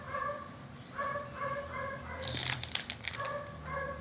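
Short, high, even-pitched whines from an animal, repeated several times, with a brief burst of crackling and clicking from handled plastic about halfway through.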